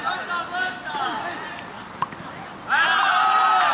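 Men talking, then shouting loudly from about three seconds in, at a football match. There is one sharp knock just past halfway, the sound of a football being kicked.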